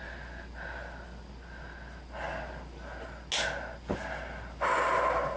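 A boy breathing softly close to the microphone, about one or two breaths a second, with a sharp click about halfway through, a smaller knock just after, and a louder breathy exhale near the end.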